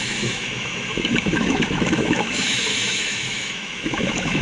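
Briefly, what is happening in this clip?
A scuba diver breathing through a regulator: a hiss on each inhale.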